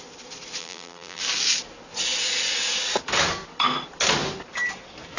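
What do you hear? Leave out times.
Kitchen handling sounds.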